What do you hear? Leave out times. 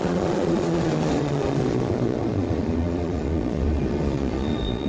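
An 81-717/714 'Nomernoy' metro train pulling into the platform and braking to a stop. Its motor whine falls steadily in pitch over a rumble of wheels on rails, with some wheel squeal, and dies away as the train halts.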